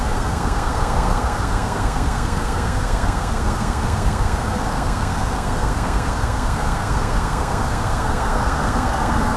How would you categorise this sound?
Soundscapes > Nature